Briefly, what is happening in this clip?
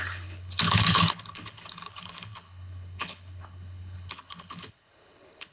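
Typing on a computer keyboard: scattered faint key clicks.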